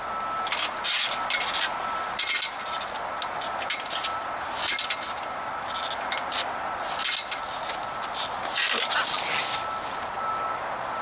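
Scattered sharp knocks and metallic clinks, singly and in short clusters a second or two apart, as someone grips and swings from metal playground bars, over a steady outdoor hiss and a faint steady high tone.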